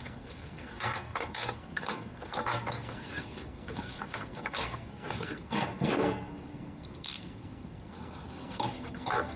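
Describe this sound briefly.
Hand work in a Suzuki Address V100 scooter's engine compartment while getting at the spark plug: irregular clinks, clicks and clatter of parts and tools, with a couple of longer scraping or rustling noises.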